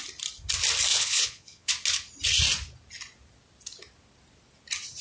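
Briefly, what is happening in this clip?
Fabric rustling and crinkling in irregular bursts as hands handle and adjust the cross-stitched flags and the embroidery ribbon.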